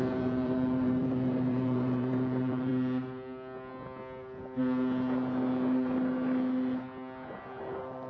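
A large cargo ship's horn sounding three deep blasts: a long one of about three seconds, a shorter one after a pause of about a second and a half, and a third starting near the end.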